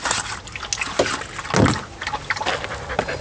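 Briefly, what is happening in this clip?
Irregular light knocks and clicks of things being handled.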